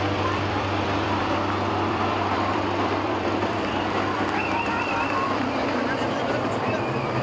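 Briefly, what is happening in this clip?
A pack of racing tractor-trucks running at speed on an oval, a steady loud engine drone with road noise.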